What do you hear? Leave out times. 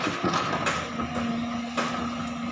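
JCB 205 tracked excavator at work digging soil: diesel engine running with a steady hydraulic hum, under frequent sharp knocks and clanks from the bucket and arm.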